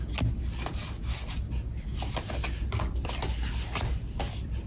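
Trading cards being handled by hand, with soft taps and slides of card stock as they are sorted and set down, and one sharper tap about half a second in.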